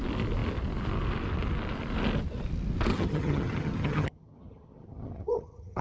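Wind buffeting the microphone and the rumble of a mountain bike riding fast over dirt jumps. It stops abruptly about two-thirds of the way through and goes much quieter, with a brief pitched sound and a click near the end.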